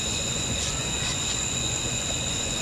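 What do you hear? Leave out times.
Night insects chirring steadily in a high, unbroken chorus, with a few faint clicks over it.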